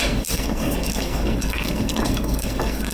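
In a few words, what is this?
eating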